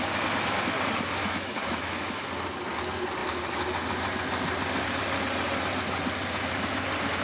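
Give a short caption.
Heavy trial truck's diesel engine running steadily.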